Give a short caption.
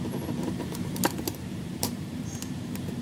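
Scattered sharp metallic clicks and taps from a small metal can being handled, over a steady low rumble.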